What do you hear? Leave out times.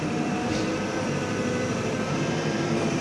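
Backhoe loader's diesel engine running under load, its pitch rising and falling repeatedly as the machine is worked, with a few sharp knocks from the machine.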